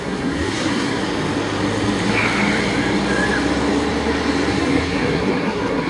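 Steady outdoor background rumble of distant road traffic, with a low hum that fades out near the end and a brief high squeak about two seconds in.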